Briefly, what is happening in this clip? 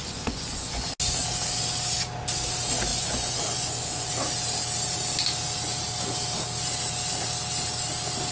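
Aerosol spray paint can hissing in long, steady sprays as it lays paint on.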